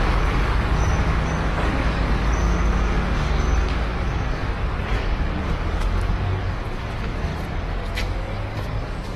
Ascolto il tuo cuore, città. I listen to your heart, city. Several chapters **SCROLL DOWN FOR ALL RECORDINGS** - Morning AR with break in the time of COVID19 Soundwalk
"47-Morning AR with break in the time of COVID19" Soundwalk
Chapter XLVII of Ascolto il tuo cuore, città. I listen to your heart, city
Thursday April 16th 2020. Round trip through San Salvario district, the railway station of Porta Nuova and Corso Re Umberto, thirty seven days after emergency disposition due to the epidemic of COVID19.
Round trip are two separate recorded paths: here the two audio fils are joined in a single file separated by a silence of 7 seconds.
First path: beginning at 7:36 a.m. duration 20’43”
second path: beginning at 8:26 a.m. duration 34’20”
As binaural recording is suggested headphones listening.
Both paths are associated with synchronized GPS track recorded in the (kmz, kml, gpx) files downloadable here:
first path:
second path:
Piemonte, Italia, 16 April 2020, 07:36